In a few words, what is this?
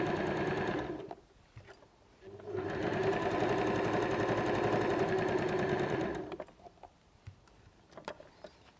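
sewing machine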